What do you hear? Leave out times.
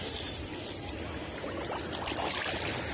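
Shallow sea water sloshing and splashing around wading legs and a long-handled metal sand scoop dug into the seabed, over a low steady rumble.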